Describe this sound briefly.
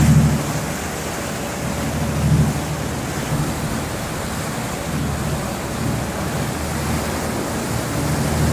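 Wind buffeting the microphone and choppy sea water splashing, with a steady low engine drone under it from a motorboat, swelling and fading.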